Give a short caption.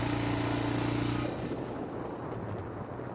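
ATV engine running steadily under throttle while riding through sand.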